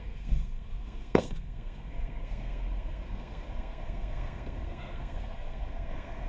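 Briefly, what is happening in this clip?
Steady low rumble, with a few sharp clicks and knocks.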